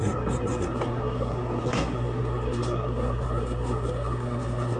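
Blue colored pencil drawing faint strokes on paper, tracing a circular outline, with one light tick about one and a half seconds in.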